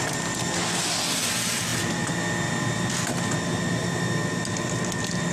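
Babyplast micro-injection molding machine running with a steady mechanical hum and whine. A short hiss comes about half a second in, and scattered sharp clicks and taps come from the sprue separator's power plug and controls being handled.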